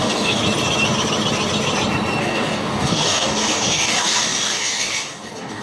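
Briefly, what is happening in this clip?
Machine tools working steel crankshaft parts, a steady mechanical din with high squealing tones.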